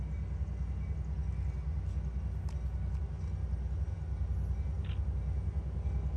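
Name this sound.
diesel locomotive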